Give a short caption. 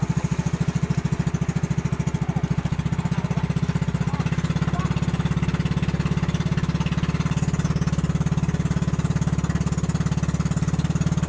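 Small boat's engine running steadily under way, a loud, fast-pulsing low drone.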